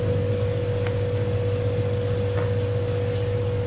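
Steady electrical hum: one held mid-pitched tone over a lower hum, unchanging throughout, with two faint ticks about a second and two and a half seconds in.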